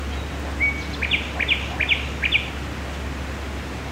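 A bird calling: one short steady note, then four quick sweeping chirps over about a second and a half, heard faintly over a steady low hum.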